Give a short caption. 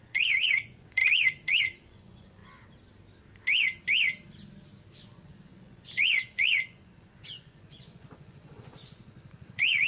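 Aftermarket anti-theft alarm on a Honda Dio scooter chirping in short, fast-warbling siren bursts as its remote fob buttons are pressed.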